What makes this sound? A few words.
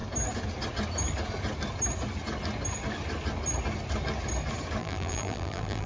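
steam locomotive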